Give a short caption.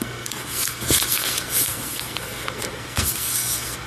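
A sheet of paper being folded and creased by hand into a paper airplane: irregular rustling and crinkling with sharp little clicks as fingers press and run along the folds, in short spells with quieter pauses between.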